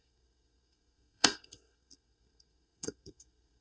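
Press-fit flex cable connectors on a OnePlus 10 Pro's sub-board being pried off with a plastic pry tool. One sharp click comes about one and a half seconds in, then a few faint ticks, then two quicker clicks about three seconds in.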